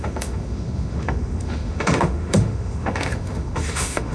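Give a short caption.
Small hand-held fluid transfer pump drawing old coolant out of a van's plastic expansion tank through a hose: a steady low hum with a few light clicks and knocks, the tank nearly drained.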